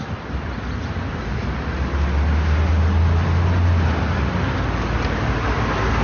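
City street traffic, with a motor vehicle passing close by. Its low engine and tyre rumble swells and is loudest about two and a half to three and a half seconds in, then eases.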